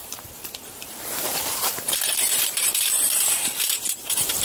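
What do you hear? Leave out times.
Pup tent being pitched: rustling of tent fabric with many sharp clicks and taps from the gear being handled.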